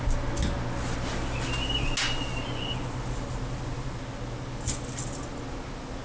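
Sparse small metallic clicks and taps as tweezers set parts into a Rolex 3035 watch movement, the loudest about two seconds in, over a steady low hum.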